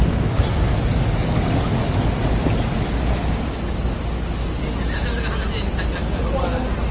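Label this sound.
cicada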